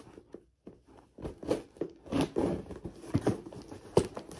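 A taped-up package being ripped open by hand: tape and packaging tearing and crinkling in irregular rips and crackles, sparse at first and coming thick and fast from about one and a half seconds in.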